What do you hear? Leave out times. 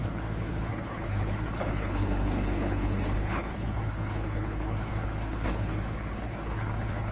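JCB 3CX backhoe loader's four-cylinder diesel engine running steadily while the front loader bucket is raised and lowered.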